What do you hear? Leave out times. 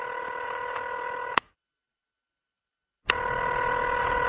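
A telephone ringing.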